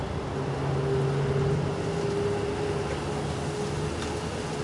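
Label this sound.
engine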